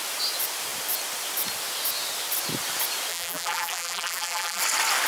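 Outdoor ambience: a steady, even hiss of open countryside, which about three and a half seconds in changes abruptly to a louder, brighter hiss of sea water along a rocky shore, with a steady faint tone running under it.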